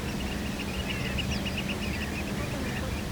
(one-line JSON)
{"title": "workum: bird sanctuary - the city, the country & me: wind-blown reed", "date": "2013-06-25 16:03:00", "description": "reed bends in the wind, singing and crying birds\nthe city, the country & me: june 25, 2013", "latitude": "52.97", "longitude": "5.41", "timezone": "Europe/Amsterdam"}